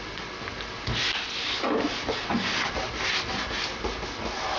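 A sheet of A4 paper being folded in half and its crease rubbed flat by hand on a wooden tabletop. There are soft rubbing and rustling strokes with a couple of light taps, starting about a second in.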